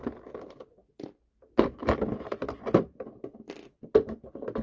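Clear plastic packaging crinkling and rustling in irregular bursts as hands pull small figure parts out of it, with a short pause about a second in.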